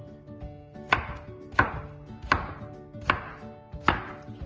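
A kitchen knife chopping down through a slab of watermelon onto a wooden cutting board, cutting it into cubes: five sharp chops at an even pace, about three-quarters of a second apart.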